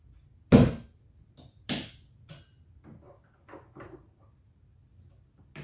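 Two sharp plastic clicks about a second apart, then softer taps and rattles, as a Bosch Icon wiper blade's plastic adapter is snapped and settled onto the hook of a car's wiper arm.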